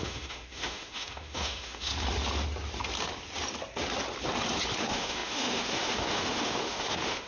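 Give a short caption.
Foam packing peanuts and plastic play balls rustling and clicking as a ferret digs and scrambles through them: irregular crackling with many small clicks, pausing briefly now and then.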